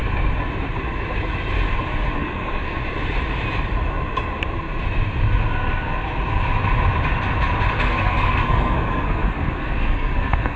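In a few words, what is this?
freight train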